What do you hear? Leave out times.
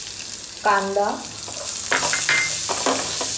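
Diced red onions sizzling in hot oil in a frying pan, with a wooden spatula stirring them.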